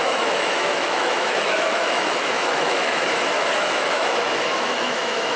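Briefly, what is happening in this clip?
Hydraulic turbine test stand running: a loud, steady rushing noise of water and machinery with a faint steady high whine.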